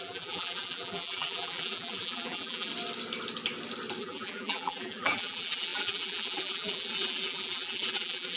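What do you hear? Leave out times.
Momos shallow-frying in a little oil in a pan, a steady high sizzle.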